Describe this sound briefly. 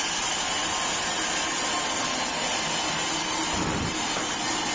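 Large vertical band saw running steadily and cutting a timber log, with a steady high-pitched tone above the sawing noise.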